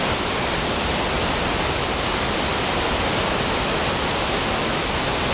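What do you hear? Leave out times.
Water rushing steadily over the rocks of a stream below a waterfall, a loud even rush of white water.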